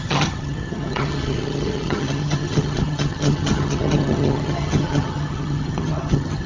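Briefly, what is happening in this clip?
Chef's knife chopping garlic cloves on a plastic cutting board.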